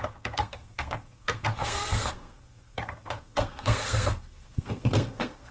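Cordless electric screwdriver with a 7/32-inch socket backing out small screws: two short whirs of the motor, about one and a half and three and a half seconds in, each rising in pitch as it spins up, with clicks of the driver, socket and screws in between.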